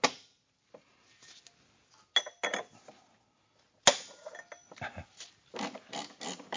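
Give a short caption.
Metal tool clinks and knocks under the car.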